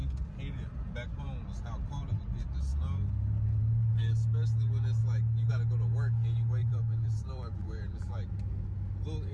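Low steady drone of a car's engine and road noise heard inside the cabin, under voices. It gets louder about three seconds in and drops back suddenly a little after seven seconds.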